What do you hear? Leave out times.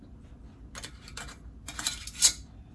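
Metal canning bands and lids clinking and scraping against glass quart mason jars as the bands are screwed on fingertip tight, in a string of short clicks with pauses between them.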